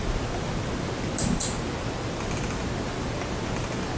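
Two quick computer mouse clicks, close together about one and a half seconds in, over a steady low hiss of room noise.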